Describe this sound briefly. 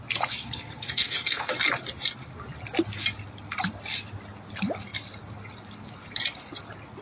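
A small hand rake scraping and splashing at a storm-drain grate in shallow floodwater, clearing clogged debris.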